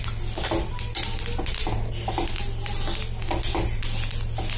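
Sesame seeds crackling with many irregular small pops and ticks as they dry-roast in a pan over a low gas flame, while a steel spoon stirs them. The crackle means the seeds are roasting through. A steady low hum runs underneath.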